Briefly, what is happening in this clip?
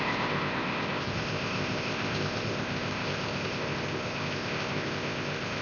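Tractor engine running steadily at a constant speed.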